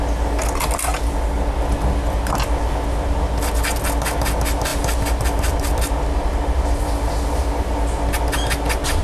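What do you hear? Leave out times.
Runs of rapid scratching strokes from a small tool worked across the solder balls of a reballed phone CPU chip, over a steady hum, with a few sharp clicks in between.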